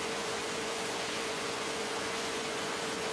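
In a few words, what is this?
creasing machine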